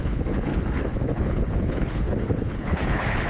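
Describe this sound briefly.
Trace du Hourra bobsled coaster train running fast down its open trough: a steady rumble and rattle of the wheels.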